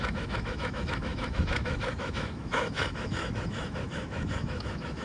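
Labrador–Staffordshire bull terrier cross panting rapidly and steadily, close to the microphone.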